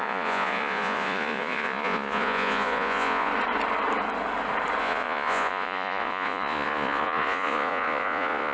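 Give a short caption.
AgustaWestland AW149 twin-turboshaft helicopter flying in on its landing approach: steady turbine and rotor noise with a low steady hum.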